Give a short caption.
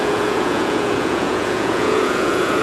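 A JCB 4DX backhoe loader's diesel engine running steadily as the machine works.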